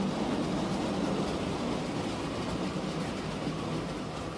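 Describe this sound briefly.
Electric model train running on the layout's metal track: a steady whirring rumble with fine rapid clicking from the wheels.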